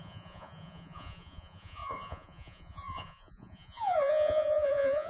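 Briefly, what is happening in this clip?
Golden retriever puppy whining: a couple of short whimpers.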